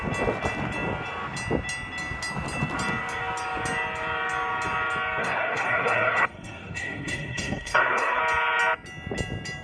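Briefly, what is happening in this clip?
A multi-chime horn, most likely the approaching hi-rail work truck's, sounds for a grade crossing: one long blast.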